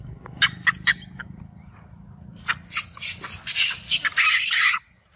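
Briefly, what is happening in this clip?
Long-tailed macaques screaming.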